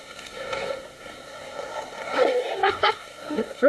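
A man's voice calling out without clear words: a drawn-out call starting a little past two seconds in, ending in two short, sharp cries.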